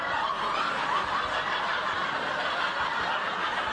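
Sitcom studio audience laughing, a loud sustained wave of many people's laughter that follows a punchline.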